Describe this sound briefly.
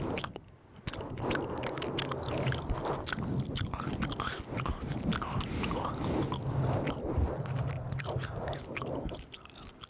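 Close-up gum chewing and mouth sounds right at a foam-covered microphone.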